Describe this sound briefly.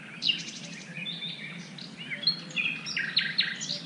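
A frog calling.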